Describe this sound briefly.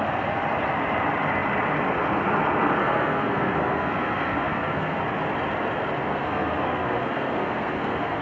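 Boeing 777-300ER's twin GE90 turbofan engines heard from the ground as the airliner passes overhead on approach.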